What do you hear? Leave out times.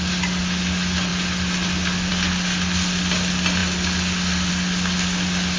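An egg frying in butter in a skillet, sizzling steadily over a constant low hum.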